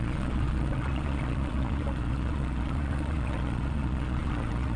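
Outboard motor running steadily at trolling speed.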